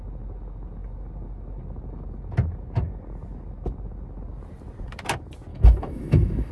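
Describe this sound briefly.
Steady low hum of a car, heard from inside.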